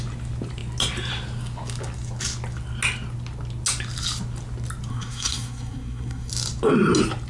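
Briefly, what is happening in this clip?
Close-up wet eating sounds of a person biting and sucking on raw lime wedges.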